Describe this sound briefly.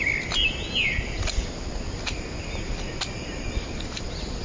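Outdoor countryside ambience.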